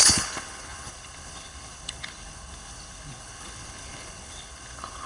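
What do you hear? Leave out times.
A golf club striking a ball.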